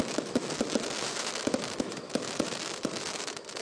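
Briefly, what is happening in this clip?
Boneshaker 1.3G firework cake firing a continuous barrage: repeated launch thumps and crackling bursts.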